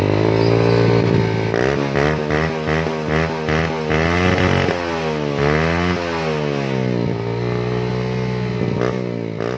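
Yamaha Jupiter Z's single-cylinder four-stroke engine revving through its stock muffler, which has been hollowed out and fitted with a new baffle. It rises in one rev, then gives a quick run of throttle blips and another rev up and down, and settles to a lower steady speed.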